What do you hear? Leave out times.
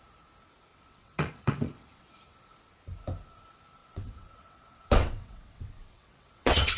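Hand axe chopping into a small chestnut spoon blank stood on a log chopping block, rough-shaping it by removing waste wood.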